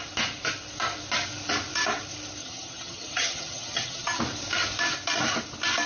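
Garlic sizzling in a little hot oil in a pan while a utensil stirs it, scraping and clicking against the pan about two or three times a second. The stirring pauses for about a second a little before halfway, leaving only the sizzle.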